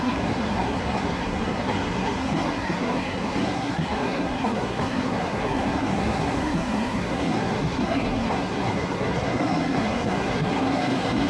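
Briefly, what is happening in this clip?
ÖBB Railjet passenger train rolling past at low speed: a steady rumble of wheels on rail with many sharp clicks as the bogies cross rail joints and points, slowly growing louder.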